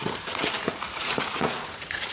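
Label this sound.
plastic bag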